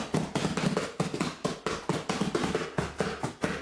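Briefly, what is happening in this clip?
A toddler drumming on the lid of a cardboard box with small plastic toy balls in his hands: rapid, uneven knocking that goes on without a break.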